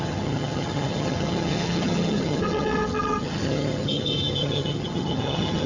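Steady road traffic running past close by. Vehicle horns honk twice: a short blast about two and a half seconds in, then a longer, higher-pitched honk about a second later.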